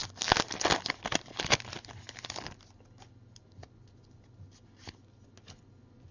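Foil wrapper of a Pokémon TCG booster pack crinkling and tearing for about three and a half seconds, with sharp crackles, then light ticks and rubbing of trading cards being handled.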